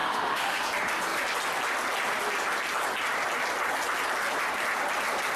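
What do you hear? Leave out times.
A roomful of people applauding; the clapping breaks out suddenly and holds steady.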